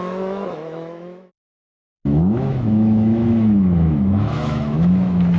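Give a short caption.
Ford Fiesta rally car engine revving up and down through corners, its pitch rising and falling. The sound comes in three pieces separated by two abrupt silent cuts.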